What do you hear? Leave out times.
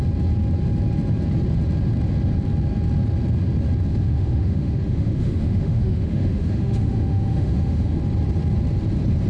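Boeing 777-300ER's GE90 turbofans at takeoff thrust, heard inside the cabin during the takeoff roll and liftoff.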